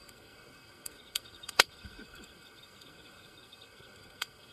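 Open wood fire crackling, with a few sharp pops, the loudest about two seconds in. Behind it a faint, fast, even insect trill.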